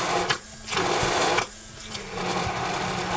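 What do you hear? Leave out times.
Handheld immersion blender running in the tall measuring cup, whizzing a thick avocado and yogurt mixture.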